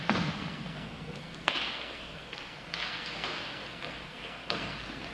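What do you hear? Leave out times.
Inline hockey play.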